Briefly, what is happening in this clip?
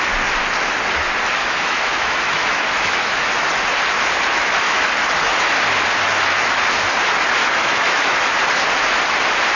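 Audience applauding steadily, a dense, even clapping from a large crowd.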